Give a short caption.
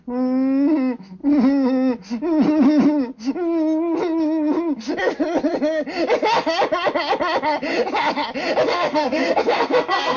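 A man laughing in short bursts.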